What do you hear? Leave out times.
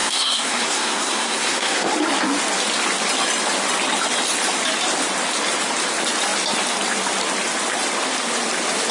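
Steady rain falling, an even hiss throughout.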